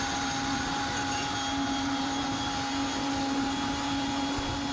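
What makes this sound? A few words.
blender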